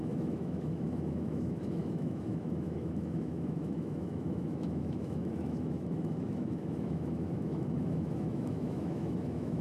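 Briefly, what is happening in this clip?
Airbus A319 jet engines heard from inside the passenger cabin on the takeoff roll.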